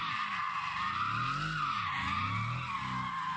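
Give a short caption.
Mercedes-AMG GT S engine running.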